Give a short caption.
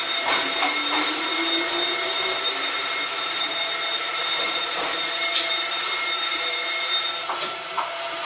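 Electric commuter train heard from on board as it pulls away. A motor hum rises in pitch as it accelerates.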